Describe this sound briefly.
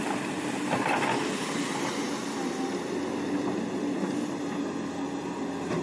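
Kobelco hydraulic crawler excavator's diesel engine running steadily.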